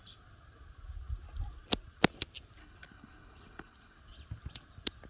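Scattered sharp clicks and taps from hands handling a baited fish hook and a fishing rod, the loudest about two seconds in, over low rumbling handling noise.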